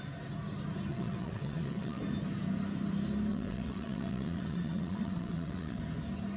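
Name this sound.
engine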